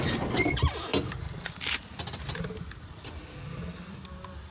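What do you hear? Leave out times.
Vehicle engine running steadily as the vehicle moves forward a short way.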